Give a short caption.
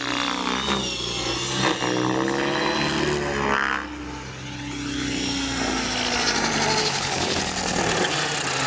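Align T-Rex 600E electric RC helicopter in flight, its motor and main rotor whining with a pitch that swoops up and down as it maneuvers.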